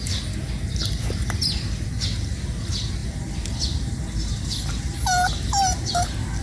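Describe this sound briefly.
Puppy whimpering.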